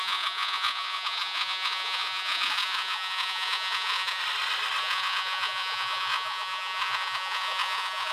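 Model passenger train of B&O E-unit diesels running along the layout's track: a steady mechanical rattling whir of wheels and motor.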